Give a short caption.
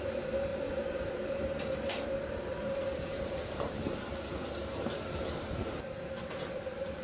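Commercial wok-station noise: a high-output gas wok burner running hard, with oil and food sizzling in a carbon-steel wok.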